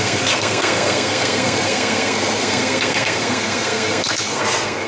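Steady kitchen fan hiss, with a few light clinks of a metal spoon against a small glass bowl and a china plate as sauce is spooned out.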